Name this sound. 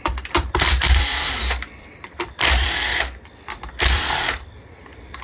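power driver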